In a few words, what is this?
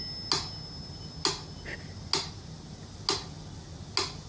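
metronome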